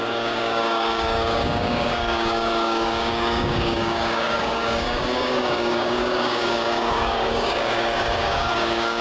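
Small handheld two-stroke blower engine running steadily at high revs, blowing air into the gaps of a rock pile. Its pitch wavers slightly but it never stops.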